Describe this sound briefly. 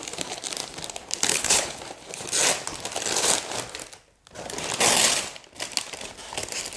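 Packing paper crinkling and rustling as it is handled and pulled out of a cardboard box.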